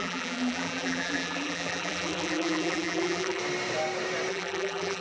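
Euroclean WDX2 wet-and-dry vacuum cleaner switched on, its motor spinning up with a rising whine over a growing rush of air, then running at full speed.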